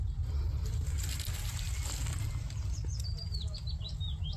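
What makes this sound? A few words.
songbird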